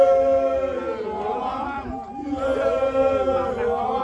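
A group of men's voices chanting in unison, in two long held phrases with a softer stretch in between.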